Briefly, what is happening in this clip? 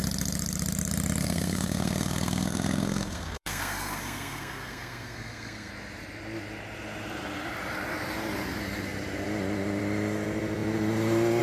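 Motorcycles passing on a winding road.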